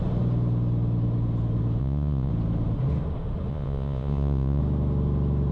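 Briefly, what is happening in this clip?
Semi truck's diesel engine droning steadily, heard inside the cab on the highway with road noise, its note shifting a few times as the load changes.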